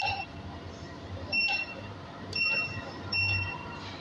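ATM PIN keypad beeping once for each key pressed: four short, high-pitched beeps at uneven intervals as the PIN is entered, the last one slightly longer.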